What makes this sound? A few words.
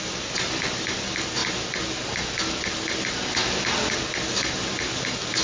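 phone typing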